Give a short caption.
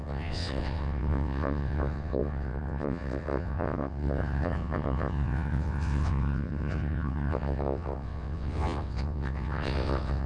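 A fishing boat's engine running with a steady low hum, under scattered clicks and knocks on deck.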